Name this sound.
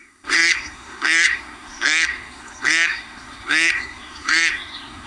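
duck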